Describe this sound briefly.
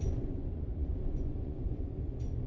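Metro train running, heard from inside the car: a steady low rumble of wheels on track with a faint motor hum.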